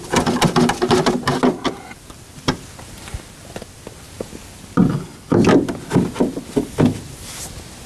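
Hand nut driver turning screws into the freezer's plastic end cap: a quick run of clicks and creaks that stops about one and a half seconds in. A few seconds later, several sharp knocks of plastic parts being pushed into place.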